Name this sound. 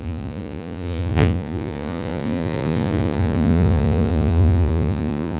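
vehicle engine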